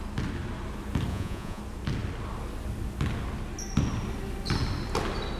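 Basketball dribbled on a hardwood gym floor, a bounce roughly every second, with several brief sneaker squeaks in the second half.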